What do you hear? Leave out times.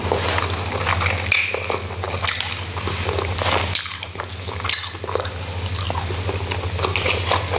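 Close-miked eating sounds of a person chewing handfuls of rice and side dishes eaten by hand. Many wet mouth clicks and smacks come through, with occasional crunches.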